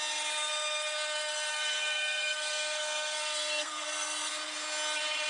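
A trim router fitted with a rabbeting bit runs with a faint, steady whine as it cuts a rabbet along the back of a walnut door frame, the whine dipping briefly about three and a half seconds in.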